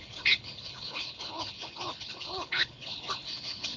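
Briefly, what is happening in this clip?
Egret nestlings begging continuously while being fed: a steady, harsh, high chattering, with a few sharp clicks scattered through.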